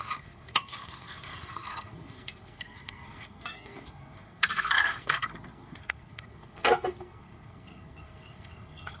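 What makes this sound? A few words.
cookware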